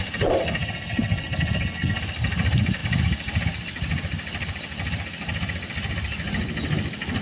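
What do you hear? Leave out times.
Tractor diesel engine running steadily while pulling a field implement, heard as a low rumble.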